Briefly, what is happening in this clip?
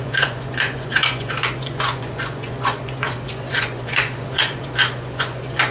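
Crispy fried tilapia crunching and crackling close to the microphone as it is bitten and picked apart.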